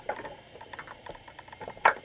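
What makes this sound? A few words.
crab pot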